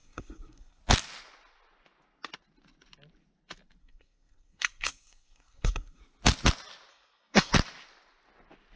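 Ruger 10/22 .22 rimfire rifle firing single shots, about seven sharp cracks at uneven gaps, with two quick double shots in the second half.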